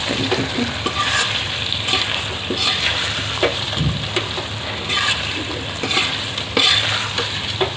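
A spoon stirring paneer and vegetables through a thick masala gravy in a metal kadai, with the gravy sizzling underneath and several sharper scrapes of the spoon against the pan.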